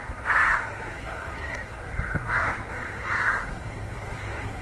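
A crow cawing: two pairs of harsh caws about two seconds apart, over a low steady rumble.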